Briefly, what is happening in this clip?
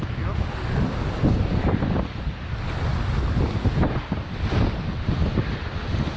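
Big, fast whitewater of the Snake River rushing and splashing around an inflatable kayak, with wind buffeting the microphone as a steady low rumble.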